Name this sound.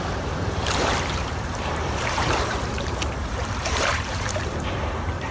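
waves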